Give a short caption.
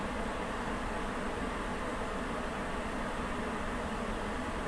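Sapporo Municipal Subway 9000-series rubber-tyred train running in the tunnel, a dense steady rumble.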